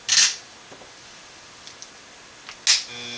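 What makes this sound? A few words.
electric motor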